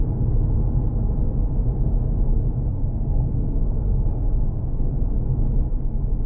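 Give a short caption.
Mazda RX-8 driving at steady speed: a continuous rumble of its rotary engine and tyres on the road.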